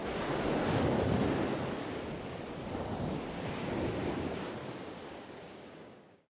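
Ocean surf, waves breaking and washing in, swelling twice and then fading out.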